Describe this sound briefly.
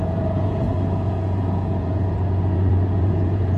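Kubota DC-70Plus rice combine harvester running steadily while working the field: a continuous engine and machinery drone with a steady higher hum over it.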